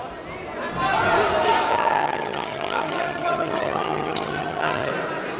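Several people talking and calling out at once in a large sports hall; the voices are indistinct.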